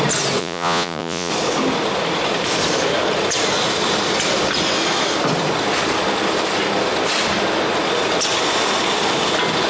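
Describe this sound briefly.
Drop-type case packing machine for 5-litre oil bottles running.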